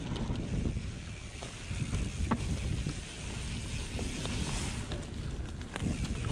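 Mountain bike ridden fast over a dirt trail: wind buffeting the microphone and tyres rolling over dirt and leaves, with scattered clicks and rattles from the bike.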